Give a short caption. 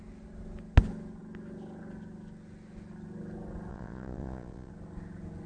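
Cessna light aircraft's single piston engine and propeller, a steady drone that grows louder as the plane comes in to land and rolls out on the grass.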